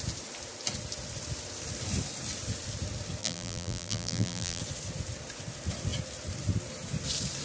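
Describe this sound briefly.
Salmon steaks sizzling on a charcoal grill's grate, with crackling and a spatula scraping and tapping on the grate.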